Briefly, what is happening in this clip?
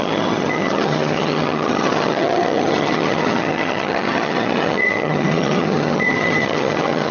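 Radio-controlled rally cars racing on a dirt track: their motors whine, rising and falling in pitch over a steady rush of noise.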